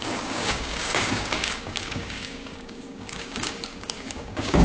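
Clear plastic wrapping crinkling and rustling as a 25 kg ME1616 electric motor is lifted out of its cardboard box and handled on a workbench, with a few light knocks and one heavy thump near the end.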